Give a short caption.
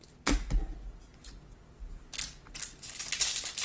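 Sparse handling noises on a tabletop, with three dull thumps.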